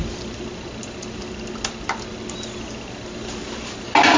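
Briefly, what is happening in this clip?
Salsa poured from a blender jar into a plastic bowl, with plastic and utensil clatter against the bowl and countertop.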